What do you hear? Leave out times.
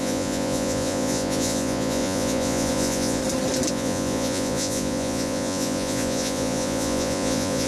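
Hyundai MIG/MAG/CO2 welding power source switched on and idling: a steady electrical hum with two held tones over an even rushing noise.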